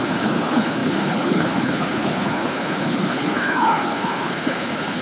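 Ocean surf breaking on the beach, a steady wash of wave noise, with a brief high-pitched call about three and a half seconds in.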